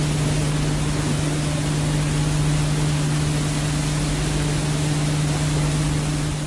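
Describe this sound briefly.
Steady hiss with a constant low electrical hum and its overtone, the noise of an old broadcast recording over a title card.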